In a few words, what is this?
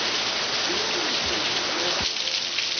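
rain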